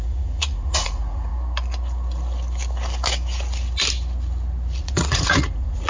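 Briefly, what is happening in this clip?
Handling noise from pliers and scrap appliance parts on a workbench.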